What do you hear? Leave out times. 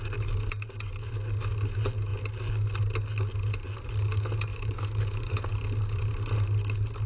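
Mountain bike ridden fast down a dirt trail, heard from a camera mounted on the bike: steady rushing wind and tyre rumble on the dirt, with frequent clicks and rattles from the bike over bumps.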